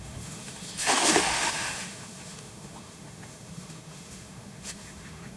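A single loud splash of water about half a second in, lasting about a second, over a steady low background noise.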